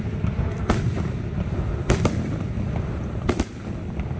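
Aerial fireworks shells bursting overhead: three sharp bangs roughly a second and a bit apart, the later two each followed by a quick second crack, over a steady low rumble.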